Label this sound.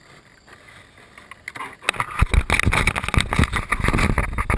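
camera handling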